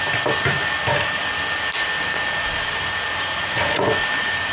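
Plastic K'nex rods and connectors clicking as they are handled and snapped together: a few light clicks, then two sharper snaps about two seconds in and about four seconds in, over a faint steady hiss.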